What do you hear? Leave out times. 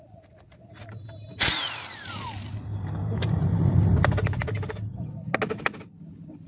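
Metal tools clinking and knocking against a stripped engine block.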